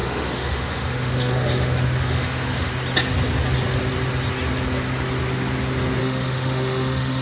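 Steady low engine hum, with a few faint high bird chirps early on and a single sharp click a little after two and a half seconds in.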